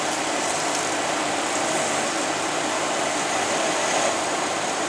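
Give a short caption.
CNC turning-milling center running: a steady machine noise.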